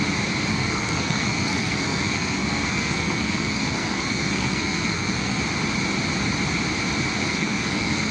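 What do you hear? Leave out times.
Steady industrial machinery noise: a constant rushing hiss with a high whine on top, unchanging in level.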